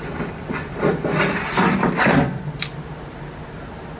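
The drawer of a CRUXGG 9-quart Trizone air fryer, with its center divider fitted, sliding into the housing: a few rubbing scrapes, the loudest a little past two seconds in, then a short click.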